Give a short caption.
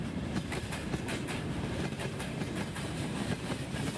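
Freight train wagons rolling past close by: a steady rumble with a continual clatter of wheels on the rails.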